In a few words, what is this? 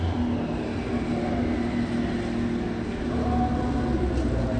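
car engine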